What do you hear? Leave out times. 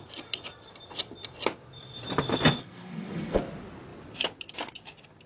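Steel pipe and thin square steel tube being handled and set against each other on a steel surface: a run of metallic clinks, taps and scrapes.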